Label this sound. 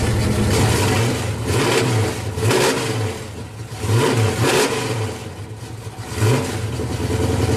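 car engine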